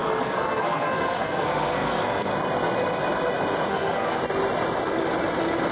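Steam train running: a steady, dense rushing noise.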